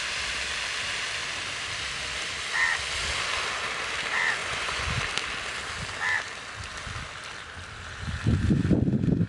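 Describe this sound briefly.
Chicken and broad beans sizzling in a metal pot over a wood fire, a steady hiss, with the slotted spatula scraping and knocking against the pot as the pieces are stirred.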